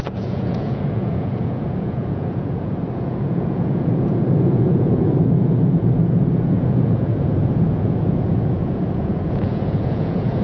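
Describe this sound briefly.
Automatic car wash heard from inside the car: a loud low rushing.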